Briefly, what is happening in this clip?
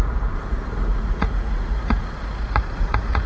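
Bicycle and its mounted camera rattling over the road while riding.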